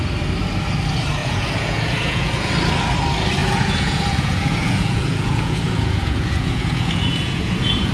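A steady low mechanical rumble, like a motor running, growing slightly louder in the middle.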